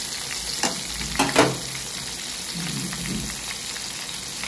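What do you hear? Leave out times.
Semolina- and gram-flour-coated bombil (Bombay duck) fish frying in hot oil, a steady sizzle.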